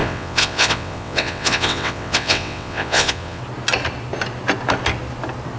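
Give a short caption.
Transmission clutch plates clicking and clinking against each other and the drum as they are stacked by hand into a 700R4 forward clutch drum.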